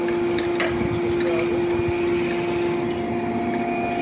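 A machine running steadily, giving a hum that holds one pitch without change, with a faint click about a second in.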